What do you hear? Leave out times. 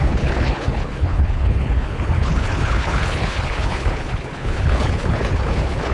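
Wind buffeting the microphone in gusts over the steady wash of choppy seawater.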